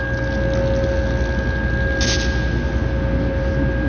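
Steady ringing tones held over a low rumble, with one short burst of hiss a little after two seconds in.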